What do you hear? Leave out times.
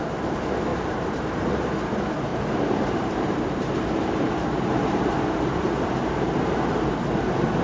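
Homebuilt straight-16 (inline sixteen-cylinder) engine idling steadily at about 500 RPM, a dense even run of rapid firing.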